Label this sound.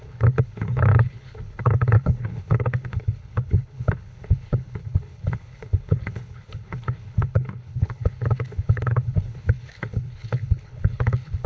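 kayak hull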